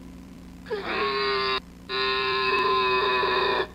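Recorded animal call played through a phone's small speaker: two long, steady calls, the second nearly twice as long as the first, with a short break between.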